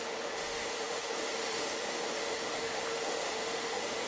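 A steady whirring hiss with a faint hum runs underneath, and light crinkling of bubble wrap comes from the plastic being pulled off a small ceramic heater and its power cord. A brief knock comes right at the start.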